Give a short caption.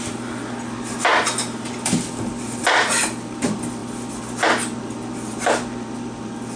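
Kitchen knife knocking on a wooden cutting board while a kiwi is cut.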